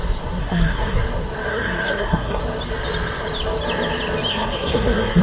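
Outdoor ambience: faint insects and a bird chirping a quick series of short notes about three seconds in, over steady low background noise.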